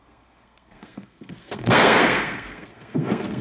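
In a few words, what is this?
gunshot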